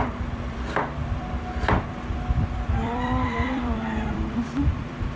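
Kitchen knife chopping down through a carrot onto a cutting board: three sharp chops about a second apart.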